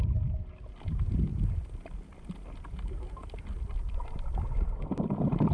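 Underwater water noise picked up by a GoPro held just below the surface while swimming: a low rumbling rush of water that swells and dips, with scattered small clicks and crackles.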